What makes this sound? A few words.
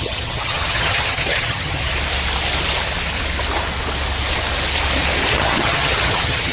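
sea waves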